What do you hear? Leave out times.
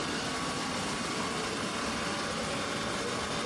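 Peanut processing machinery running: a steady, dense mechanical whir with a hum of motors.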